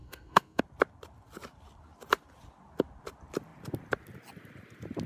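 Heavy cleaver chopping ground meat and onion on a wooden cutting board, mincing it by hand for kebab: a run of irregular sharp knocks, a few a second, some much louder than others.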